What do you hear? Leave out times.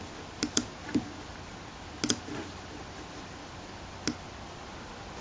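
Computer mouse clicking.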